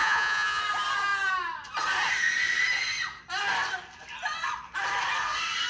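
Shrill, drawn-out screams of agony: several long cries in a row, each falling in pitch.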